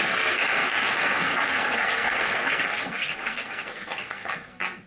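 Audience applauding, dying away about four seconds in with a few last scattered claps.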